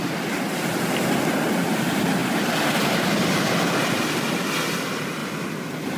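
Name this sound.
ocean waves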